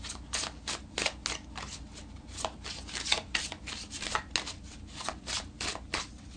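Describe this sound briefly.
A deck of tarot cards being shuffled by hand.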